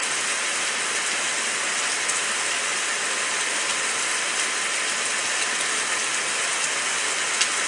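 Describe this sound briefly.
A steady, even hiss with a few faint scattered clicks.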